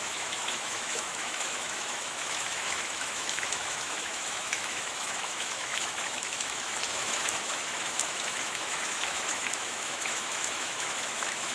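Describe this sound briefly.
Steady rain falling, an even hiss dotted with many small drop ticks and no change in intensity.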